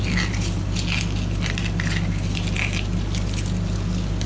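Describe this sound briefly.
Paper backing being picked up and peeled off a sticky sand-painting board: faint, scattered crackles and short tearing sounds.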